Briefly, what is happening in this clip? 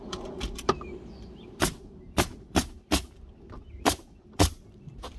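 Pneumatic roofing nailer driving nails into an asphalt shingle.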